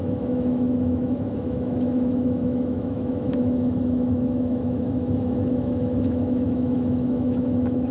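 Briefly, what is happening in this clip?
Jet airliner's engines humming steadily, heard inside the cabin while the plane taxis, with a constant low drone.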